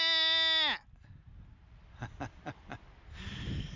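A goat bleating: one loud call about a second long, held at a steady pitch and dropping away at the end. A few faint clicks and a soft rustle follow.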